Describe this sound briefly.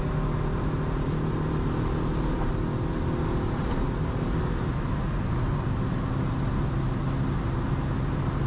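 1997 Honda Civic's 1.4-litre four-cylinder petrol engine heard from inside the cabin.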